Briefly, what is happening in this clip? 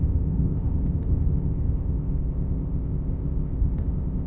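Steady low rumble and hum of the ferry Blue Dolphin's engines and hull vibration, heard inside a passenger cabin.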